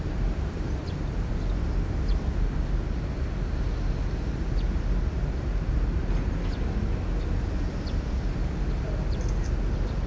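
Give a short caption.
Steady low rumble of outdoor background noise, with faint short high chirps scattered through it.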